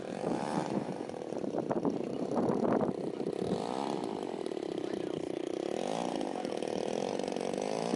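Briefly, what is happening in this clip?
DLE 20cc single-cylinder two-stroke gas engine of a flying RC Skyraider model running at flight power, its pitch rising and falling as the plane manoeuvres.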